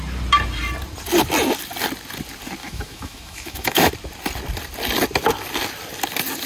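Raw white cabbage being handled and cut with a knife to remove the core: crisp crunches, snaps and rustles of the leaves. A few sharp clicks stand out, the loudest about two-thirds of the way through.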